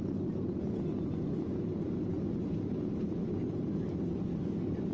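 Steady cabin noise of a Boeing 737-800 climbing after takeoff: its CFM56 jet engines at climb power and the rush of air over the fuselage, heard through the cabin as a dense, even low rumble.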